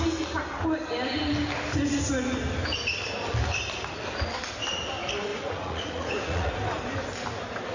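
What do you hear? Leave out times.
Table tennis rally: the celluloid ball clicks off bats and table over and over, while rubber-soled shoes squeak and stamp on the sports-hall floor. Voices carry in the background.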